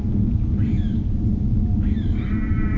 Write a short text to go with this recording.
an owl (strix aluco, female) joins the sheep. unfortunately a plane is crossing. (Sony PCM D50, Primo EM172)